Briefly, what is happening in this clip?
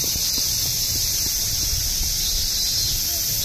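A dense chorus of insects singing, high-pitched and steady, pulsing in places.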